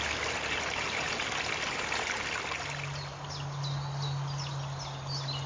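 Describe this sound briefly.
A small stream trickling and splashing over stones.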